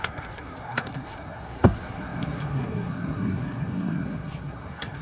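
Small clicks and a sharp knock about two seconds in as a person climbs into a minivan through its sliding side door, followed by a low steady hum for about two seconds.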